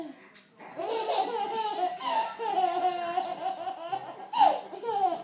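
A toddler laughing in high-pitched bursts, with a short pause about half a second in and the loudest burst near the end.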